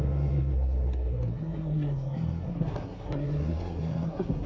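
Off-road SUV's engine labouring in soft sand on a dune climb. Its steady drone falls off after about a second and a half and then rises and falls, with scattered knocks and one sharp thump near the end.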